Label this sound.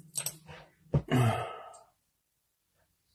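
sigh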